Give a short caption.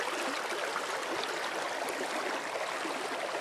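Shallow creek running over rocks: a steady rush of flowing water.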